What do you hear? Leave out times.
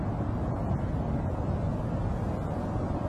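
Snowstorm wind blowing in a steady, low, unbroken rush.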